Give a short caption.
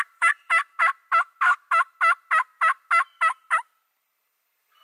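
Turkey yelping.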